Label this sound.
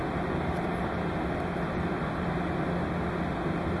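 background noise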